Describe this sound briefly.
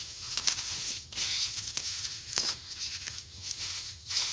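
Chrysanthemum leaves and stems rustling and crackling as hands work among the plants: an uneven run of small crackles, snaps and rustles.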